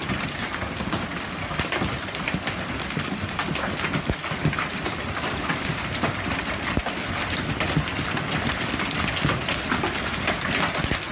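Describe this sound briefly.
Hail falling steadily: a dense hiss scattered with many sharp clicks as hailstones strike the lawn, the concrete patio and the fabric shade canopy overhead.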